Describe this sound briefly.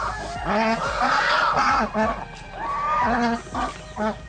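Half-grown ducks calling as they feed together from a basin.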